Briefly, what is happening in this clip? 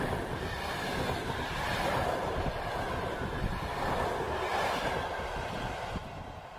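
Passenger coaches of a long-distance train passing close by at speed, their wheels clattering over the rail joints.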